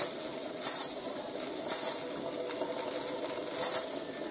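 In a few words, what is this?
steam pump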